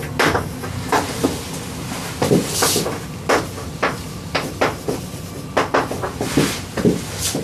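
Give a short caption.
Chalk writing on a blackboard: irregular sharp taps and short scratches as letters are written, coming in quick clusters with short pauses between words.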